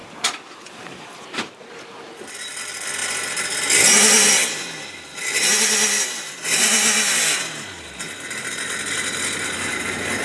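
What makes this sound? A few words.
engine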